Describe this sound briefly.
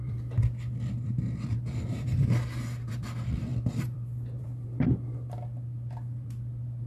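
Small hand-work sounds on a loudspeaker being repaired.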